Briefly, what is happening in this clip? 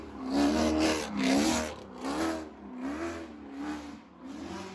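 A Chevrolet Camaro convertible doing donuts, its engine revved up and down over and over as the rear tires spin and screech.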